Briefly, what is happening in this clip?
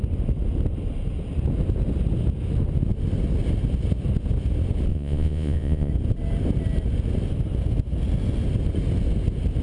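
Wind buffeting the microphone of a harness-mounted camera on a paraglider in flight: a loud, steady low rumble of rushing air.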